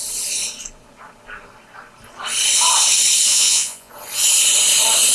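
Air hissing through a ventilator's tracheostomy breathing circuit. A faint hiss comes first, then two longer hisses of about a second and a half each, one breath after the other.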